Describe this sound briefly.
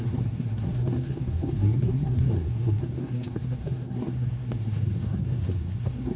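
Wood fire burning in a small stove.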